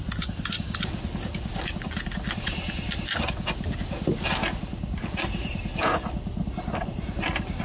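Small metal clicks and taps of stainless bolts and nuts being handled and fitted to a steel controller bracket, irregular, a few a second, over a steady low hum.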